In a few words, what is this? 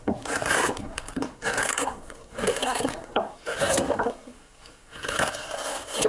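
carving gouge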